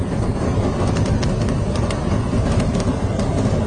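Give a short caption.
Handheld kitchen blowtorch flame hissing steadily as it sears nigiri.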